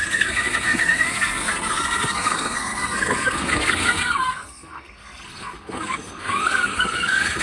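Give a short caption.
Electric motor of a radio-controlled truck whining, its pitch rising and falling quickly as the throttle is worked.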